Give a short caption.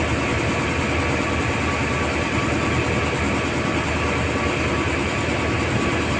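Marine engine running steadily: an even drone with a constant whine over it.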